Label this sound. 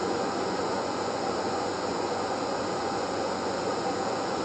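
hiss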